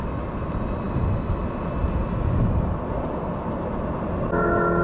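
Ford F-150 PowerBoost hybrid rolling in all-electric mode with its pedestrian-alert speaker bypassed: only low tyre and road noise, with no tone. Near the end a steady chord of several whining tones starts: the fake electric motor sound from the speaker under the front bumper.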